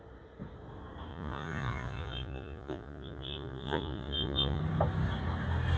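Low rumble of a motor vehicle running nearby, building and growing louder in the second half, with a couple of light knocks.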